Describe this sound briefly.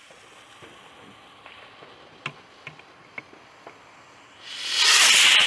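A consumer firework rocket is lit with a lighter: a click.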